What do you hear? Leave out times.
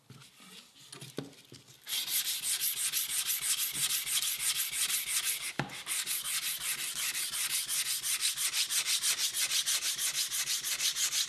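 Sandpaper rubbed rapidly back and forth over the flat of a Sugimoto kitchen knife's steel blade, sanding off the old patina. A few knocks come first.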